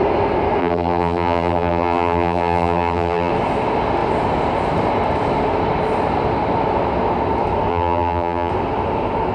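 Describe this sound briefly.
SMRT Circle Line Alstom Metropolis C830 train running between stations, heard from inside the passenger car with the doors closed: a continuous rolling rumble of the train under way.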